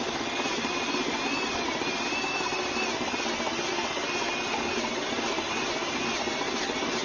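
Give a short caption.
Porter Cable 7514 half-inch corded drill running under heavy feed pressure, a dull 1.5-inch spade bit boring into wood, with a steady motor whine that it keeps up without strain.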